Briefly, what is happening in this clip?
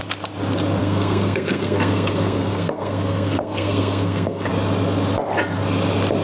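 Knife cutting mozzarella on a wooden chopping board: irregular sharp knocks of the blade against the board, over a steady low hum.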